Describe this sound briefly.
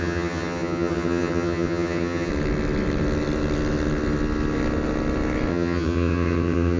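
Honda CG 160 Fan's single-cylinder four-stroke engine held at high revs at full throttle at road speed.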